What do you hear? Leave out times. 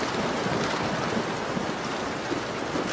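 Steady heavy rain falling and pattering on surfaces.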